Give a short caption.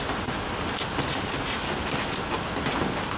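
Origami paper being folded and creased by hand: irregular paper crinkling and sharp crackling clicks as fingers press the folds flat, over a faint steady hiss.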